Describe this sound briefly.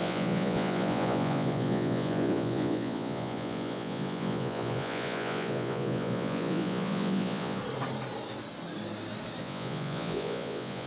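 Model trains running on the layout.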